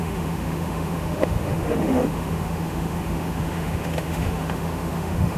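A vehicle engine idling steadily, a low even hum.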